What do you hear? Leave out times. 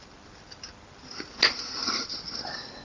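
Side cutters snipping through a piece of heavy-gauge broom binding wire.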